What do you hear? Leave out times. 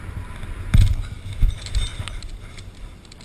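Steady wind rushing over a helmet camera under an open parachute canopy during the final approach, with a thin steady whine alongside.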